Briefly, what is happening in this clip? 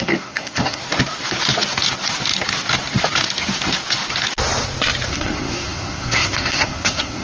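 Metal hand tools clinking and a wrench clicking on a motorcycle's bolts.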